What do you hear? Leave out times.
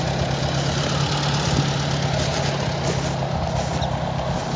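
1956 Ford 860 tractor's four-cylinder engine running steadily under load while it pulls a sickle bar mower through standing oats.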